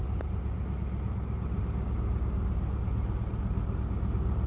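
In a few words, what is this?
diesel locomotive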